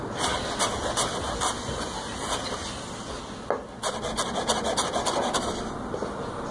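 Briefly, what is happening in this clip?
Chef's knife slicing carrot planks into thin julienne strips on a wooden cutting board: a continuous rasping rub of quick light cuts.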